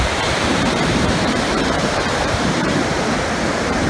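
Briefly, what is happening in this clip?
Ocean surf washing onto a sandy beach in a steady noisy hiss.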